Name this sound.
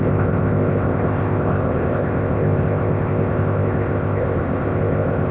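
boat engine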